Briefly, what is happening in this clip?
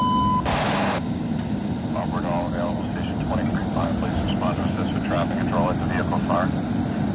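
Steady rush of a fire hose spraying water onto a burning SUV over the drone of a fire engine and its pump.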